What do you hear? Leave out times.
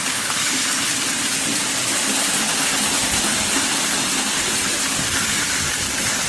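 Battery-powered Plarail Advance toy trains running on plastic track: a steady whirring rattle of small motors, gears and wheels.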